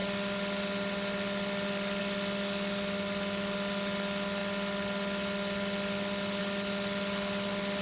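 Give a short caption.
Steady electrical hum of several fixed tones over an even hiss, the background noise of a nest camera's audio feed.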